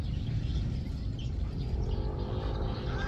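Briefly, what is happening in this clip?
Outdoor pond-side ambience: a steady low wind rumble on the microphone.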